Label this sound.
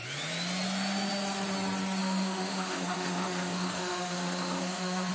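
orbital sander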